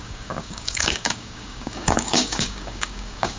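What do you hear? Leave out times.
The seal of a new phone box being picked at and torn off by hand.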